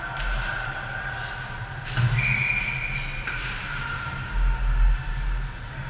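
Ice hockey play in a rink: a few sharp knocks of sticks and puck, over the steady hum of the arena.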